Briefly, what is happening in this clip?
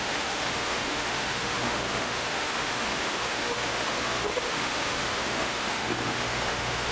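Steady, loud hiss with a faint low hum underneath, unchanging throughout: noise in the recording itself, the fault behind the video's 'bad sound', which covers the quiet handling of the tent.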